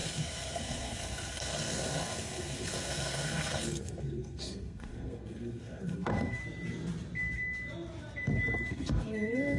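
Water running from a kitchen tap for about four seconds, topping up a mini blender cup, then shutting off. A few sharp knocks of the cup being handled follow, with a short high beep repeating about once a second through the second half.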